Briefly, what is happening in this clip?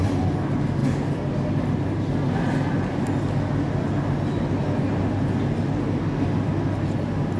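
Steady low hum of a busy indoor food court, with a few light clicks of utensils against a bowl.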